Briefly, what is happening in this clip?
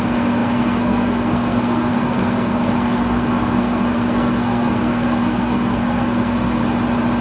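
Steady machine hum with one constant low tone over a faint even hiss, unchanging throughout, like a running room appliance.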